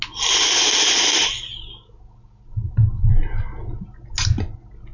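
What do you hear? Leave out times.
A person vaping on a Joyetech eVic Primo Mini box mod at about 50 watts.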